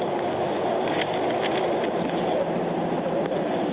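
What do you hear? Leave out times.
Steady low rumble of the idling patrol car, heard from inside its cabin through the dash camera's microphone.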